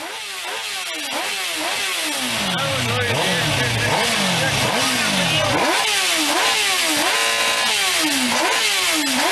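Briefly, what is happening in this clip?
Motorcycle engine revved over and over in quick throttle blips.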